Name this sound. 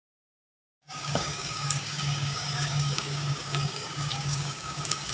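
frying oil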